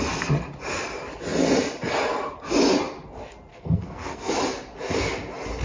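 A person's short, noisy breaths and snorts close to the microphone, about one a second.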